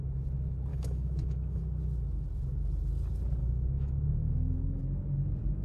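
Steady low rumble of a car driving, heard from inside the cabin, with a few faint light clicks.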